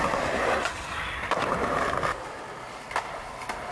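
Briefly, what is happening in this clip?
Skateboard wheels rolling on concrete, broken by repeated sharp cracks of tail pops and landings and the scrape of the board sliding on metal handrails and concrete ledges, over several tricks in a row.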